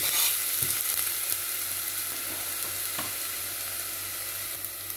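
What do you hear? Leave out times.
Minced garlic sizzling in hot oil in a stainless steel pot.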